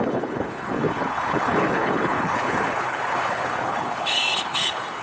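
Road traffic noise as escort pilot vehicles drive past close by: a steady rush of engines and tyres. About four and a half seconds in come two short high-pitched beeps, the second shorter than the first.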